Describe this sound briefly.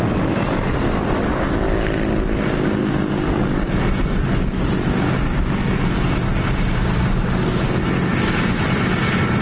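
Douglas DC-3-family transport aircraft's twin radial piston engines running steadily as the aircraft roll and taxi: a continuous low propeller drone.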